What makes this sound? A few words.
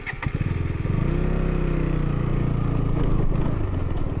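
motorcycle engine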